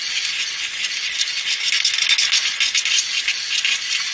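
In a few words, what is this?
marker pen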